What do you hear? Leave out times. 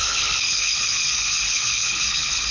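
Lego Technic electric motor and gear train whining steadily as the many-geared vehicle climbs a ramp under load.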